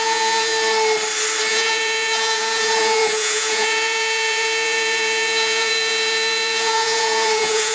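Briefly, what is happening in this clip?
Dremel rotary tool in a drill-press stand running at high speed with a steady high-pitched whine. Its pitch sags briefly several times as the tiny bit plunges through the copper-clad circuit board to drill component holes.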